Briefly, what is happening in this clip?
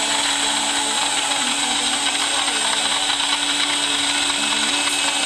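Countertop electric blender running steadily, blending mint leaves, lime juice and simple syrup into a frothy liquid.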